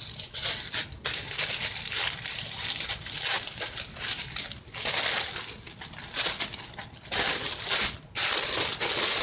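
Tissue paper rustling and crinkling unevenly as a wrapped package is opened by hand.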